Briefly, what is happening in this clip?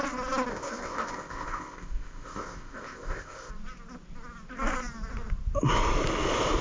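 A flying insect buzzing, its hum wavering up and down in pitch as it moves about.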